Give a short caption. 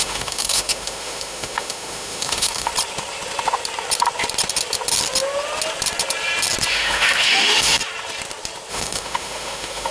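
Nylon paracord rustling and clicking as it is worked and pulled tight through the braid on a bracelet jig.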